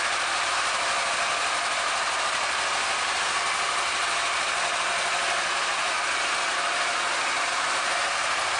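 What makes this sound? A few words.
motorcycle engine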